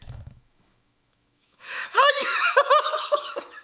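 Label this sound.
laughter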